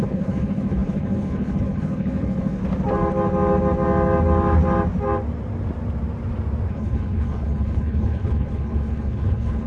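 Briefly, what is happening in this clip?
Heavy truck's diesel engine running steadily under way, heard from inside the cab.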